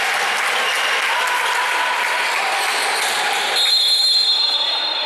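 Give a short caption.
Sound of an indoor basketball game in an echoing sports hall: basketball bouncing, players' and spectators' voices.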